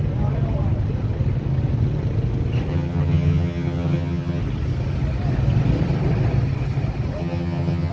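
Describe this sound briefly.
A steady low engine rumble with indistinct voices talking over it.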